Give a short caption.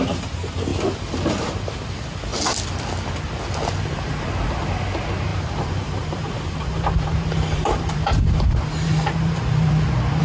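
Hand-tool and trim handling: scattered clicks, scrapes and small knocks of a socket and screw against the plastic bumper and headlight mounts as the lower screw is felt for underneath.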